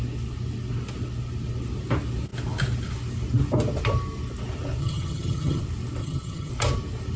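A few light knocks and clatters of a plastic colander full of drained rice being shifted against a pot in a steel sink, at about 1.5, 2.5, 3.5 and 6.5 seconds in, over a steady low hum.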